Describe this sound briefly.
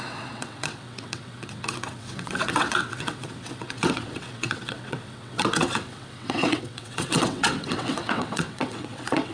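A small screwdriver and hands working wires into the screw terminals of a DC motor speed-controller circuit board in a plastic enclosure.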